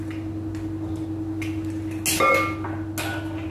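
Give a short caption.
Eggs being cracked against glass bowls: several sharp taps and shell cracks.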